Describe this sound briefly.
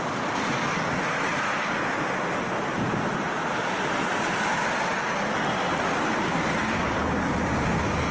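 Steady running noise of a moving tram heard from on board: wheels on the rails and motor rumble mixed with passing road traffic.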